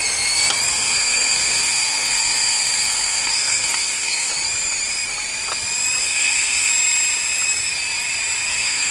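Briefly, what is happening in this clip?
Syma S033G RC coaxial helicopter's small electric rotor motors whining high-pitched in flight.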